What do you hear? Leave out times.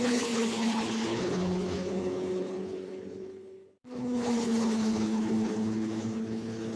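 Ferrari Challenge race car's V8 engine running hard past the grandstand.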